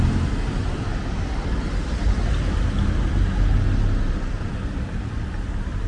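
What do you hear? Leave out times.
City road traffic.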